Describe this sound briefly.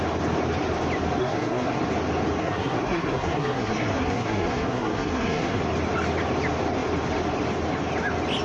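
A large flock of 22-day-old broiler chickens chattering without pause, with scattered high peeps, over a steady mechanical drone from the shed.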